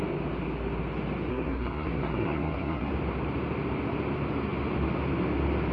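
Muddy stormwater rushing steadily into a culvert drain opening under a curb, an even rush with a low rumble and no breaks.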